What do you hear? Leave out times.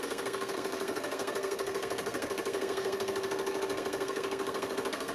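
Mamod SE2 single-cylinder toy steam engine running steadily with a rapid, even exhaust beat, its exhaust choke closed down to run it as slowly as it will go.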